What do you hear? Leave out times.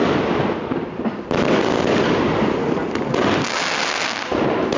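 A 500-gram, 39-shot Rubro 'Asian Sensation' firework cake of mixed calibres firing shot after shot.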